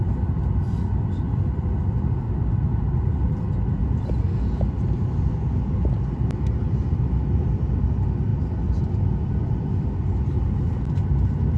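Steady low rumble of a Boeing 737-900ER airliner cabin on the ground before takeoff, with a few faint clicks.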